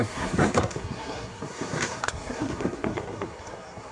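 Water splashing around a kayak on a river, with irregular knocks and splashes over a steady hiss of moving water and some wind on the microphone.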